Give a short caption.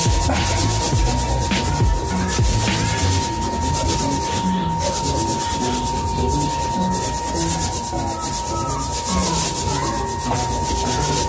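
A small cloth towel with baking soda paste scrubbed back and forth against a kitchen wall, rubbing off old, hardened cooking grease.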